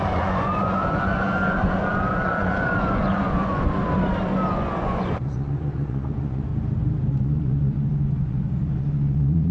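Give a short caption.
A fire vehicle's siren wailing as a pickup drives past.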